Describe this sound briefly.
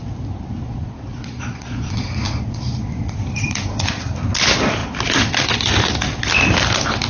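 Packaging being torn open and crinkled by hand, in irregular bursts of rustling.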